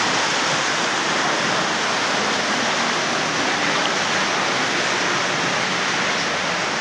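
Steady rushing of a stream running through a narrow rock gorge.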